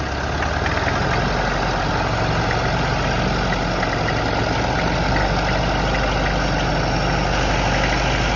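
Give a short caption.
Homemade logging truck's diesel engine running steadily at low revs as the loaded truck creeps down a steep dirt slope.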